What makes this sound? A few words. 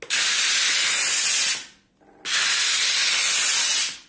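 steam cleaner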